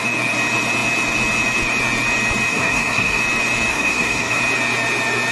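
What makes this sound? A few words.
magnetic drill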